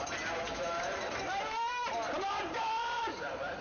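Spectators yelling and cheering during a hurdles race: several loud, drawn-out, high-pitched shouts over general crowd noise.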